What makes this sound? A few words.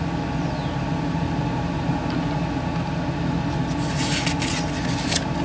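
paper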